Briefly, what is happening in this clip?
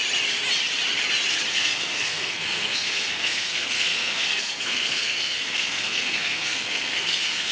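A flock of feral conures (San Francisco's wild parrots) screeching together in the trees: a dense, continuous chorus of harsh, overlapping squawks with no break.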